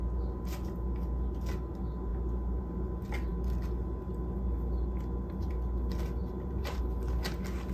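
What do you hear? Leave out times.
Loose plastic wrap crinkling, with scattered light clicks and taps, as a cat paws at a bottle cap in a plastic-wrapped tray of canned cat food.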